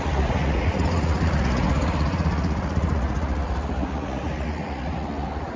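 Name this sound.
car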